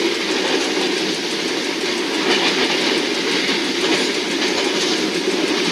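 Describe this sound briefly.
Passenger train running along the track, heard from inside the driver's cab: a steady rumble with occasional knocks from the rails.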